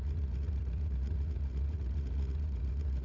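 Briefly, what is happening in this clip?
Lotus 61 Formula Ford racing car's engine running at speed with a steady, even drone.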